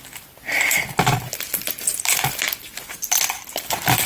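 Fluffy homemade slime packed with mix-ins being squeezed and kneaded by hand, giving soft, irregular small crackles and squishing clicks.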